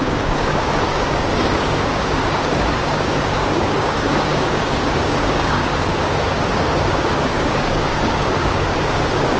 Władysława Łokietka, Gorzów Wielkopolski, Polska - Kłodawka river.
Little cascade on the Kłodawka river.
województwo lubuskie, Polska, 15 February 2020, ~13:00